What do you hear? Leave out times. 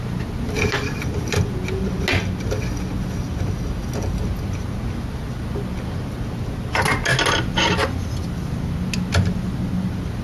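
A Lego anchor clock escapement ticking.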